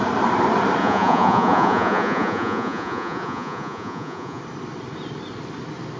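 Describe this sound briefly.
Road traffic.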